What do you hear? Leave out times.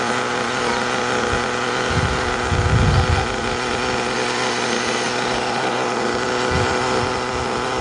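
HPI Savage XL 5.9's small nitro engine running steadily at a fast idle on the stand, breaking in a tank of fuel.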